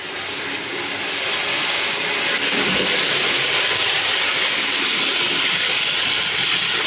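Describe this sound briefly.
N gauge model train running past on the track.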